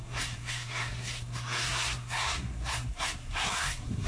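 Paintbrush scrubbing concrete adhesive onto a wet, rough concrete parging patch, a run of short scratchy strokes about three a second. A steady low hum runs underneath.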